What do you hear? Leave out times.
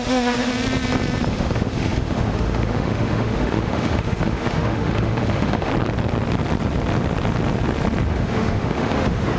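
Small quadcopter drone's electric motors and propellers buzzing steadily, heard from the drone's own camera.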